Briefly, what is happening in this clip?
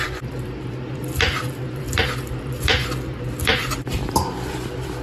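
Kitchen knife slicing a thin egg omelette into strips on a wooden cutting board.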